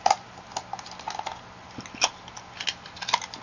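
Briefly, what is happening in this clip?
Irregular small clicks and taps of a CPAP machine's plastic blower housing being taken apart by hand, with screws and parts being handled, over a faint steady hum.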